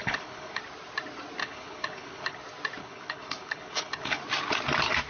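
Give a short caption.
Small metal and plastic handling noises as pliers grip a tiny coreless motor and push its armature out of the case.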